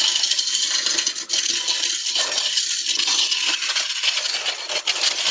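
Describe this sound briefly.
Spindle gouge cutting into a spinning blank of green oak on a wood lathe: a steady hissing shaving noise over the lathe's running hum.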